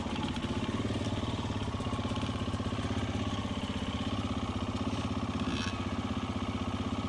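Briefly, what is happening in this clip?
Four-stroke single-cylinder dirt bike engine (KTM 250 EXC-F) running steadily at low revs.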